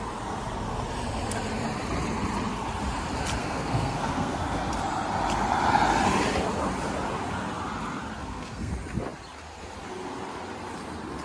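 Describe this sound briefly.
Road traffic: several cars pass one after another close by, each swelling to a peak and fading away, with a low rumble at the loudest moments.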